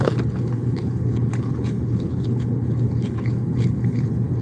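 Someone chewing a chicken taco close by, with small irregular clicks and crunches, over a steady low rumble.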